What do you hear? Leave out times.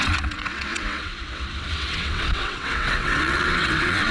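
450cc four-stroke motocross bike engine at race pace, heard up close on board, its revs climbing and falling as the rider works the throttle and gears.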